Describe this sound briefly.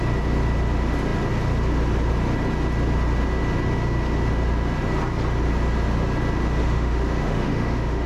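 Wood-Mizer band sawmill and Baker edger running together: a steady machine drone with a thin, constant high whine.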